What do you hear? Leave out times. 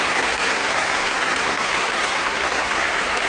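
A large audience applauding: steady, dense clapping.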